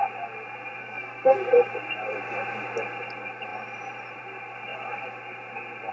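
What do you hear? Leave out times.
Shortwave single-sideband receiver audio from an Icom IC-7610 on the 17-metre amateur band.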